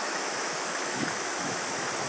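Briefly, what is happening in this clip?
Steady rush of a small mountain stream, an even hiss that does not change, with a few faint soft knocks now and then.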